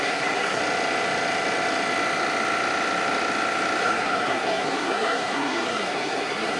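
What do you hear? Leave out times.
Refrigerant recovery machine's compressor running steadily, drawing R-134a out of a car's air-conditioning system. Its steady hum shifts in pitch a few times.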